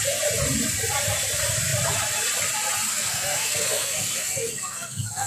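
Steady hiss of hot oil sizzling in a street-food deep fryer, with faint chatter underneath, and a sudden louder noise at the very end.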